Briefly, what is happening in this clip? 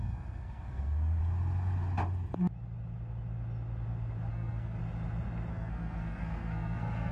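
Heavy diesel engine of earthmoving machinery working under load.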